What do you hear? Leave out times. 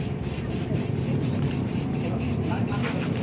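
Aerosol spray-paint can hissing, with a steady low hum underneath.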